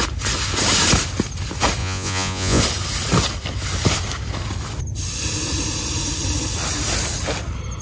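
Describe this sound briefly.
A person blowing by mouth into the valve of an inflatable sleeping pad.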